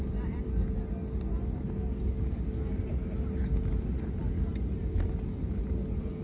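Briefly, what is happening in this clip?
Jet airliner cabin noise during taxiing after landing: the engine running at low power heard from a seat over the wing, a steady low rumble.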